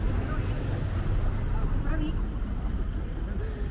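Outdoor street ambience in a pedestrian square: indistinct voices of passersby over a steady low background rumble.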